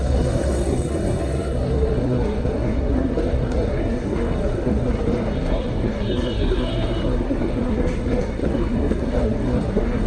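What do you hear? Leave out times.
Train passing close by, a loud steady rumble of wheels on the rails.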